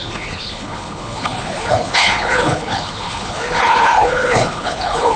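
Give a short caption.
A bulldog puppy whining and yelping in short bursts while squaring up to a cat.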